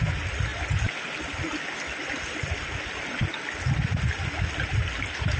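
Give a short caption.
Shallow river flowing over rock slabs, a steady soft rush of water, with irregular low rumbles coming and going underneath.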